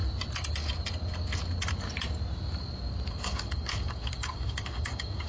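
Small irregular metallic clicks and jingles as the handlebar clamp bolt and tension lever on an e-bike stem are worked by hand, threaded finger-tight, with the bike's keys on their ring jangling against the stem. A steady low hum runs underneath.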